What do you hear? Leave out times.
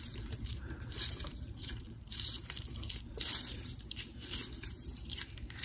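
A lime half squeezed by hand over a metal spoon: faint crackling and squishing of the rind and pulp, with a few sharper clicks.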